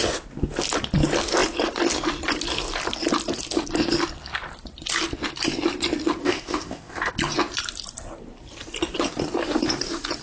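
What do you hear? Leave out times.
Close-miked eating sounds: wet chewing with crunchy bites and mouth clicks, from a man eating soybean-pulp stew and spicy stir-fried pork.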